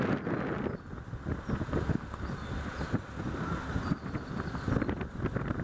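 A KiHa 40 diesel railcar's engine idling while the railcar stands still: a steady, loud rumble with irregular knocks.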